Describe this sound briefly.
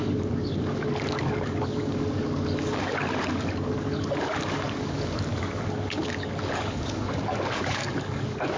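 River water lapping and slapping against the hull of a small boat.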